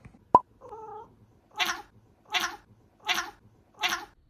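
A long-haired cat sneezing four times in a row, each short and about two-thirds of a second apart. A sharp click comes first, about half a second in.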